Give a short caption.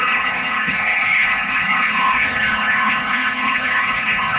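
Simplex fire alarm horns sounding together in a continuous steady blare during an alarm test.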